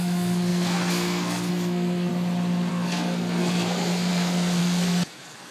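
Steady drone of sawmill machinery running, one low constant tone over a rushing noise. It cuts off suddenly about five seconds in.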